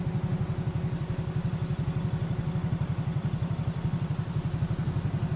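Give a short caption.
Motorcycle engine idling steadily, heard from close behind the rider on the pillion.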